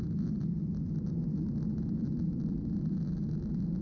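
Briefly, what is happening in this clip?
Steady deep rumble of a Boeing 737-800's CFM56-7B engines and rushing air, heard inside the cabin from a window seat while the airliner descends on approach to landing.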